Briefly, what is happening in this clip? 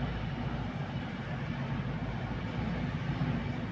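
Truck engine running and road noise from inside the cab while driving, with a steady low drone.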